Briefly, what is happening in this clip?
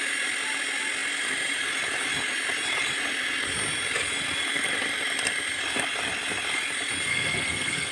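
Electric hand mixer running steadily, its twin beaters whisking cake batter in a steel bowl, a constant motor whine.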